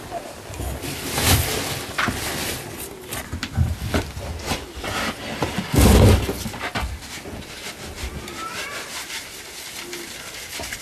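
Flour being sifted by hand through a large round sieve over a basin: soft rubbing and shaking with scattered knocks of the rim, and one loud thump about six seconds in.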